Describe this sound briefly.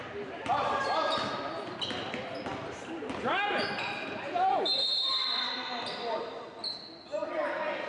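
Basketball game sound in a large echoing gym: the ball bouncing on the hardwood court and spectators' voices calling out, with a few short, high whistle tones.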